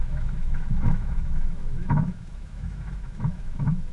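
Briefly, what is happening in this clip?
Off-road vehicle driving slowly along a muddy, rutted track: a low engine rumble, broken by several short knocks and jolts as the wheels drop through the ruts.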